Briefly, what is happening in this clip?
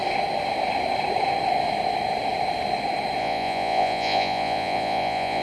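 Steady background hiss and hum with a thin high whine, typical of a phone-and-lapel-microphone live stream left running.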